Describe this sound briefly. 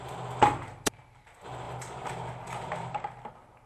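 Airsoft sniper rifle firing.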